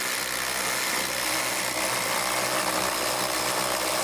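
Two cordless impact drivers, a DeWalt 20V MAX and a Makita 40V XGT, running together at full speed and boring 1-inch self-feeding spade bits into a pine 2x4: a loud, steady mechanical buzz of the tools with the bits chewing through the wood.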